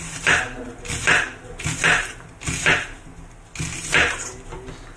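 Kitchen knife chopping down onto a plastic cutting board: five separate sharp knocks, about one every 0.8 s, with a slightly longer pause before the last.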